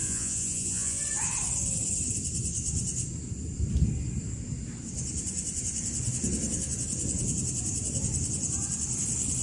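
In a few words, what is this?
crickets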